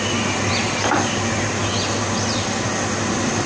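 Steady low background hiss with a few faint, short high bird chirps and one soft knock near the middle.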